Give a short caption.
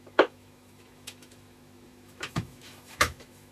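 Irregular clicks, knocks and rattles of a CB radio, its coiled microphone lead and power cables being handled and reconnected on a workbench.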